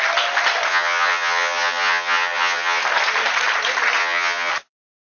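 Crowd applauding, with voices calling out over the dense clapping; the sound cuts off abruptly near the end.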